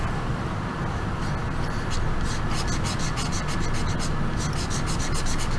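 Stylus nib rubbing and scratching across a pen tablet's surface in quick, short strokes, bunched in two flurries, with a steady low hum underneath.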